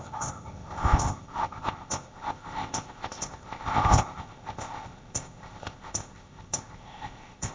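Footsteps on grass and dirt with leaves rustling: soft, irregular scuffs about two or three times a second, and two louder rustles about one and four seconds in.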